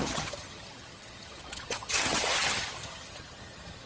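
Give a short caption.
Long-tailed macaques splashing as they swim and jump about in a pond: four short bursts of splashing, the last two close together, over a steady low hiss of water and open air.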